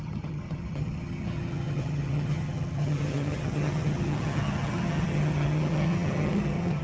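Engine of an old Toyota Land Cruiser FJ60 revving under load as it drives out of a river and climbs a steep bank. The pitch rises about two seconds in and holds high, over the splash and churn of the wheels in water.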